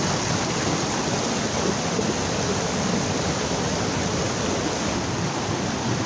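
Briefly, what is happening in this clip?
Spring-fed mountain stream rushing and splashing steadily down over rocks. The flow is swollen and strong from monsoon rain.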